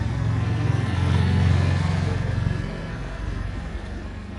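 A motor vehicle's engine passing close by, growing louder to a peak about one and a half seconds in and then fading away.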